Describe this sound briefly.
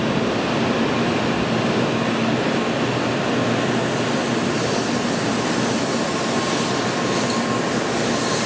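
Kyushu Shinkansen bullet train pulling out of a station and gathering speed past the platform, its running noise steady throughout.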